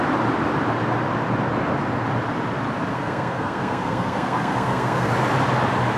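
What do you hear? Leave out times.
Street traffic.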